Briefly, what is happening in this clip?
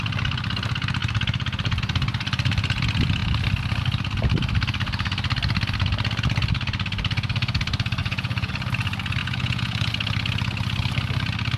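A steady low mechanical drone, like a motor running.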